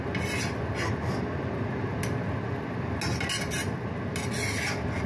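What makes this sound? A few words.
utensil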